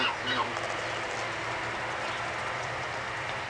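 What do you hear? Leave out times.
Geese honking.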